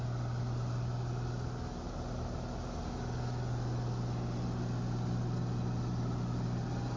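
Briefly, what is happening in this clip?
Combine harvester running steadily at close range while harvesting corn.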